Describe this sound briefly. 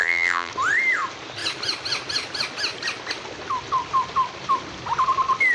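A poksay hongkong laughingthrush singing loud, varied whistled phrases: fast runs of repeated notes, up-and-down slurred whistles and short trills. Flowing water runs steadily underneath.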